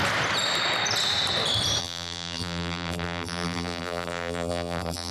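Indoor basketball game: many short, high squeaks of sneakers on the court, with a few low thuds of the ball bouncing, over background voices.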